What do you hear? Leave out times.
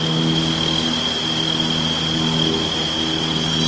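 Steady background ambience with no distinct events: a constant high-pitched whine over a low steady hum and faint hiss.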